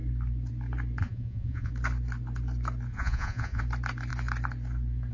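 Light, quick clicks and taps from handling a small clear plastic tub of glue paste, thickest from about three to nearly four and a half seconds in, over a steady low hum.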